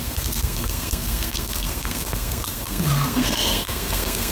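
Pekingese dog chewing and biting at a foot, faint small clicks and scuffs of its mouth working at the fabric.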